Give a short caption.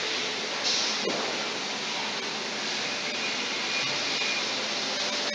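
Three-phase industrial vacuum cleaner running steadily, its motor humming as the floor nozzle sucks up water from the floor.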